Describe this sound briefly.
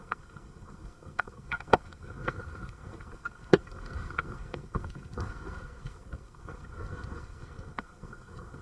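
Water slapping and splashing against the bow of a small paddled boat under way, with irregular sharp splashes over a steady wash of moving water.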